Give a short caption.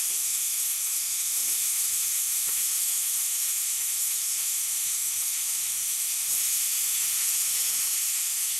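Fish pieces sizzling as they fry in hot oil in a kadai.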